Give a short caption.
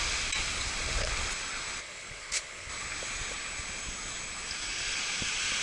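Underwater sound from a snorkeller's camera.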